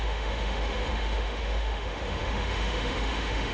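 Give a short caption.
Steady road and drivetrain noise from beneath a moving vehicle's front solid axle, with a heavy low rumble.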